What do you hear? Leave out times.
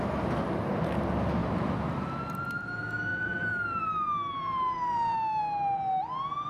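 A passing fire engine's engine and road noise.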